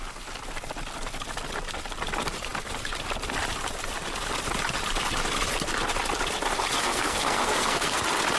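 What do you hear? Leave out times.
Something being dragged across gravel: a continuous crunching and scraping of small stones.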